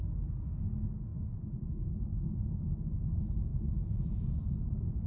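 Road noise inside a moving Volkswagen Arteon: a steady low rumble of tyres and engine. A brief hiss rises over it for about a second and a half midway.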